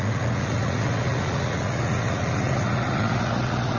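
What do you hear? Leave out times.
Diesel engines of an excavator and a combine harvester running steadily in one constant drone while the excavator works its arm to free the combine from clay mud.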